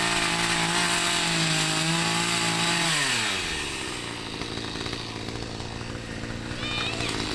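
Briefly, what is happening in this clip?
Petrol chainsaw cutting through pruned branches, revving up and holding for each of about five cuts and dropping back to a low idle between them.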